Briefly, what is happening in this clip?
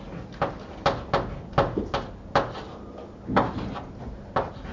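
Chalk writing on a blackboard: about ten sharp, irregular taps and short strokes as the chalk strikes and drags across the board.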